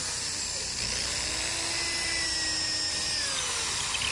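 Electric drill running steadily with a whine, boring a hole through a small wooden board.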